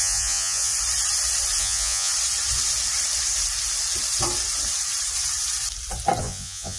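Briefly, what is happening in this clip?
Fish fillets sizzling as they pan-fry in olive oil and butter in a nonstick skillet, with a spatula scraping and knocking against the pan.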